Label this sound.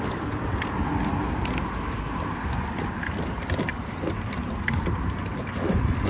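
road traffic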